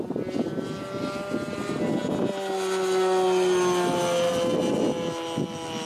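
Irvine 53 two-stroke nitro glow engine of a 3D70 Sbach 342 RC aerobatic plane passing overhead: its buzzing note swells to loudest a little past halfway and falls steadily in pitch as the plane goes by.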